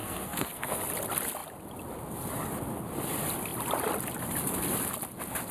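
Water splashing and sloshing at the bank edge as a carp is let go from a wet fabric sling and the sling is lifted out, in several irregular splashes over a background of wind on the microphone.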